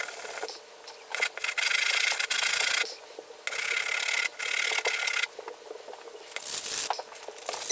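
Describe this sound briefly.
Steel cross peen hammer head rubbed by hand, face down, on a sheet of sandpaper laid flat on a bench.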